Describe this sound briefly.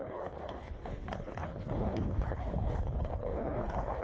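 Ice hockey skates carving and scraping on outdoor rink ice, with frequent sharp clicks of a hockey stick striking pucks.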